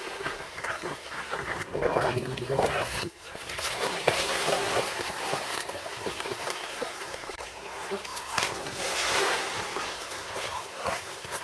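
Several dogs splashing as they leap into and swim through water, with barks from the dogs on the bank, in several louder surges of splashing.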